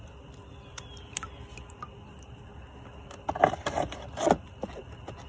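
Plastic hive-top feeder lid being handled and set in place on the hive: light scrapes and a few soft knocks, with a cluster of louder knocks and scrapes about three to four seconds in.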